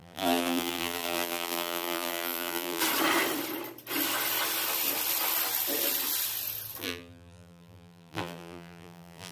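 Power ratchet running in two long bursts, spinning out a front-fender bolt, with a brief pause between them; afterwards a couple of faint clicks.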